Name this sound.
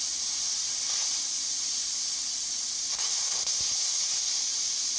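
plasma cutter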